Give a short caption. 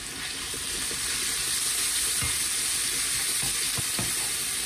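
Food sizzling in a frying pan, with a few light clicks of a utensil against the pan.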